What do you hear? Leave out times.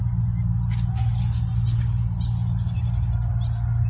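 Scattered faint bird chirps over a steady low hum.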